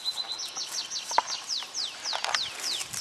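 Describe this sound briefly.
Small songbirds singing.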